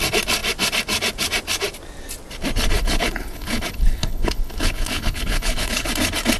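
A hand saw cutting through a shelter pole, with rapid, even back-and-forth strokes and a brief pause about two seconds in.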